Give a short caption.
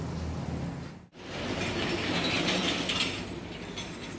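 Heavy diesel trucks with trailers passing close by: engines running, tyres on the road and trailers rattling, with a few sharp clicks and knocks.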